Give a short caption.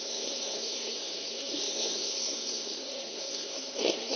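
A large fire burning: a steady rushing hiss.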